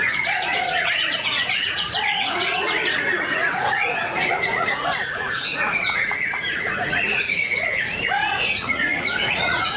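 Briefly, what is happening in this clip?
Many caged white-rumped shamas (murai batu) singing against each other in contest, a dense, unbroken mix of overlapping loud whistles, rapid chirps and trills.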